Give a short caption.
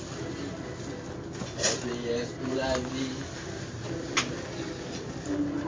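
Low background voices with five sharp clicks scattered through.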